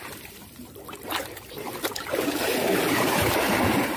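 Water splashing and trickling as a gill net with fish caught in it is hauled up out of the water. There are a couple of light knocks early on, and the splashing grows louder about halfway through.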